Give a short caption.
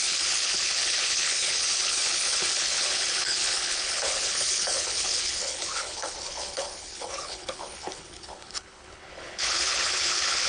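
Chicken, tomatoes and spices sizzling in a frying pan while a metal spatula stirs them.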